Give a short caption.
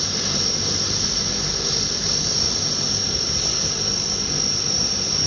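Convair 580's two Allison turboprop engines running with propellers turning: a steady high turbine whine over a low propeller drone, holding even throughout.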